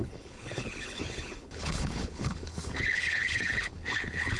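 Fishing reel whirring as line is worked: a steady high-pitched whine starts about two and a half seconds in and breaks off briefly twice. Before that there is knocking and handling noise.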